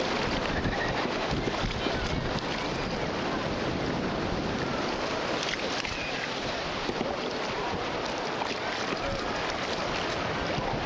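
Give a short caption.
Wind buffeting the microphone over steady surf and shallow water washing at the shoreline, on a rough-surf day.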